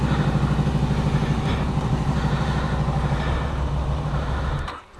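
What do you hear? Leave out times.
Motorcycle engine idling with a steady, even pulse.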